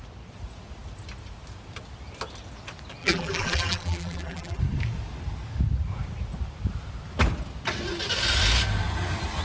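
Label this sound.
car engine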